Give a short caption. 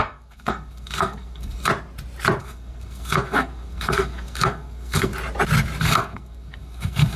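Chef's knife cutting vegetables on a wooden cutting board: slicing a cucumber.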